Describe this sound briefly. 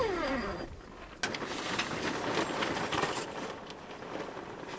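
Wind gusting over the open car doors and the microphone, coming and going in strength.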